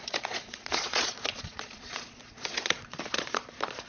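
Packaging of a mailed sample crinkling and rustling in the hands as it is opened: a quick, irregular run of crisp crackles.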